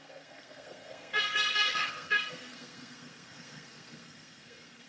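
A vehicle horn honks: one toot of about a second, then a short second toot, over a low steady traffic rumble.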